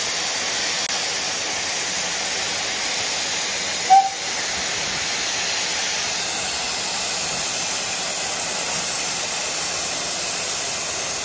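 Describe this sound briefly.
Steam locomotive letting off steam.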